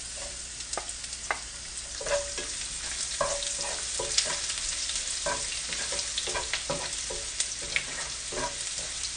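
Chopped ginger and garlic sizzling in hot oil in a pan with a steady hiss, stirred so that the utensil scrapes and knocks against the pan every half second to a second.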